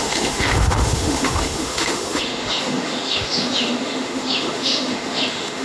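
Footsteps crunching on a loose stony path in the first couple of seconds, then a bird chirping repeatedly: short falling chirps, about two a second.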